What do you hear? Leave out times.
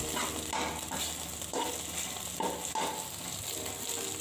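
Metal spoon scraping and tapping against a metal pan in many quick, irregular clicks as it breaks scrambled egg into small pieces. Under it is a light, steady sizzle from the hot pan with the flame turned off.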